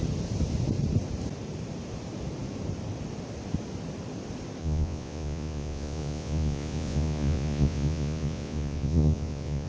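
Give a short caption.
Wind buffeting the microphone in gusts, a low rumbling noise that rises and falls.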